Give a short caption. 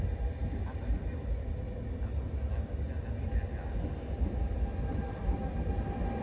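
Freight train hauled by an electric locomotive running past with a steady rolling rumble of wagons on the rails.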